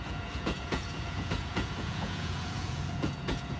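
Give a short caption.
JNR Class D51 steam locomotive (No. 200) working hard up a grade.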